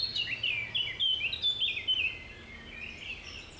Binche, Belgium - On the spoil pile
On the huge spoil pile, Eurasian Blackcap concerto. Also people working in their home with a small bulldozer, massive planes coming from Charleroi airport and police driving on the road. If listening with an helmet, a special visitor on 19:21 mn ;-)
10 May, 11:45